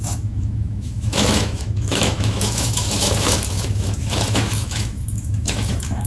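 Irregular crinkly rustling of bags and packing with light clinks of metal costume jewelry, as tangled pieces are handled and pulled apart.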